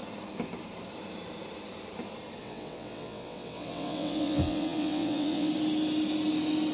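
Realme TechLife robot vacuum cleaner running on its standard suction mode. About three and a half seconds in it switches up to maximum suction (3000 Pa) and gets louder, with a stronger hiss and a steady hum. There is a short low thump just after the change.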